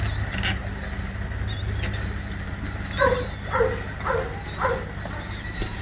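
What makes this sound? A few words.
dog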